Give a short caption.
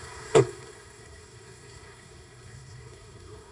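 Olives in thick jaggery syrup bubbling in a steel pan.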